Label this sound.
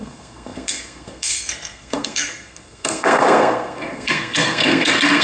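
steel snapping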